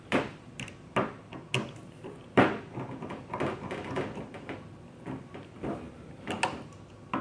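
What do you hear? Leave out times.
A Phillips screwdriver driving small screws down into a fuel pump assembly housing, with irregular clicks and light knocks as the tool and the plastic-and-metal parts are handled.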